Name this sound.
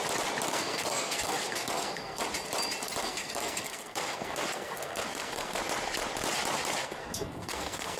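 gunfire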